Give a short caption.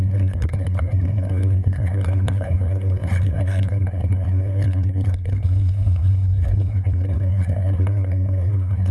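Loud, steady low rumble of wind buffeting and road vibration, picked up by a seat-post-mounted GoPro Hero 2 in its housing on a bicycle riding along a concrete sidewalk.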